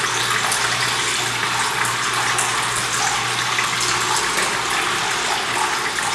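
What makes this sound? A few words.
noise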